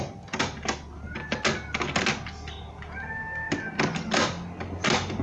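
Irregular clicks and knocks, with a couple of brief high squeaks, over a low steady hum on an old cassette tape recording.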